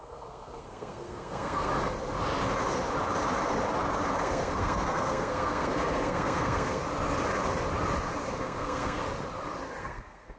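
Hitachi Class 800-series intercity train passing at speed: a rush of sound that builds as it approaches, then steady wheel-and-rail noise with a regular beat as the carriages go by, cut off abruptly near the end.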